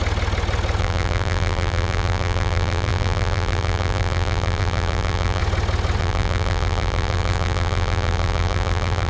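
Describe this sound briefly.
Engine of a front loader running steadily while it lifts and lowers a heavy log on a chain.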